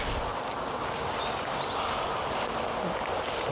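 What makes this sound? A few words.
songbird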